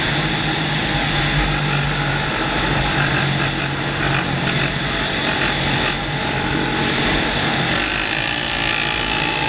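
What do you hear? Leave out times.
Honda CRF450R dirt bike's four-stroke single-cylinder engine heard from the rider's helmet.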